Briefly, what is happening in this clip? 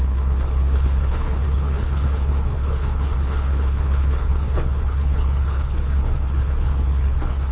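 Steady low rumble of the vehicle carrying the camera as it drives along.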